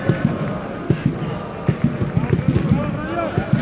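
Pitch-side sound of a football match: players shouting calls to each other over a run of short sharp thuds, typical of the ball being kicked and passed.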